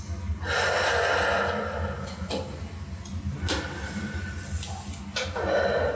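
A tense young woman taking slow, deep breaths, three long exhalations over a low steady room hum, with a few faint clicks in between.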